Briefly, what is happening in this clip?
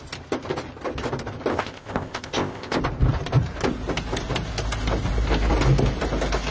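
Rain pattering on the roof and windows of a car, heard from inside it as a dense, irregular run of small taps.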